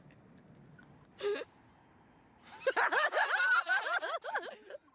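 Two young men laughing loudly together in long, wavering peals, breaking out about two and a half seconds in.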